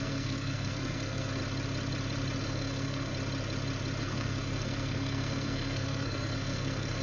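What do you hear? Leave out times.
Porsche 987 Cayman/Boxster flat-six engine idling steadily, heard from inside the cabin.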